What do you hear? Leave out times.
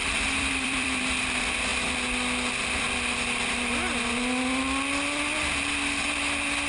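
Motorcycle engine running at road speed with steady wind noise.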